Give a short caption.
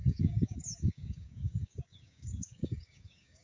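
Irregular low buffeting rumble, like wind on the microphone, with small birds chirping faintly now and then.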